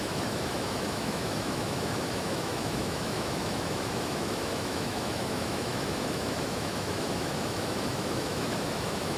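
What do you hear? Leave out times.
Steady, loud rush of a small waterfall pouring over rocks into a river pool, unbroken throughout.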